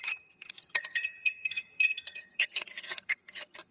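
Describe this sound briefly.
Small metal clicks and clinks as wire is twisted through the holes of a bell's metal hub and the metal bell parts are handled.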